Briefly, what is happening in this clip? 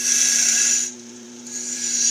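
Gouge cutting a wooden spindle whorl spinning on a wood lathe, shaping its top.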